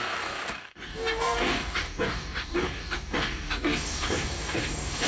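Steam locomotive sound from a toy train: a short rising whistle, then steady chuffing at about two strokes a second. Before it, a steady hum cuts off about a second in.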